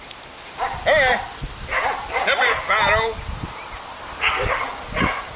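Border collie puppies yipping and whining: short, high, wavering calls in two clusters in the first half, then two brief yips near the end.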